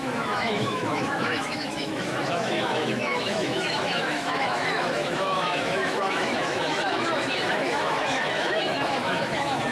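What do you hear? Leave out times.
Crowd chatter: many people talking at once, overlapping conversations with no single voice standing out.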